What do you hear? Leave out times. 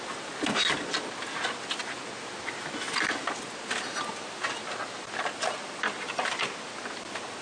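Scattered plastic clicks and knocks as the factory radio's wiring-harness and antenna connectors are unplugged and the radio unit is handled, with soft rustling of wires between.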